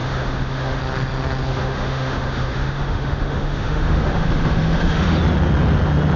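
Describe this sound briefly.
Quadcopter's electric motors and propellers whirring as they spin up on the ground.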